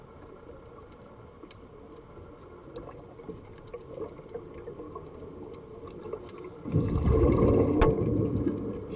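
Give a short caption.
Scuba diver's regulator heard underwater.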